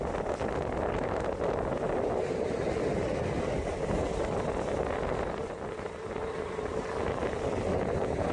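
Motorboat under way: steady engine noise, with a faint steady tone, mixed with wind buffeting the microphone and water rushing and splashing past the hull.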